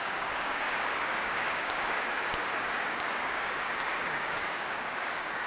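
Audience applauding in welcome: many hands clapping steadily, with a few single sharper claps standing out.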